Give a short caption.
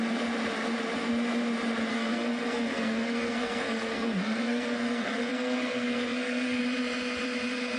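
Countertop blender running continuously on a liquid mix of cashew nuts, water, onion and coconut milk, blending it smooth: a steady motor whine.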